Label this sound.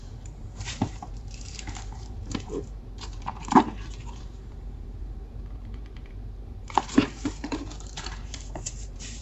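tissue paper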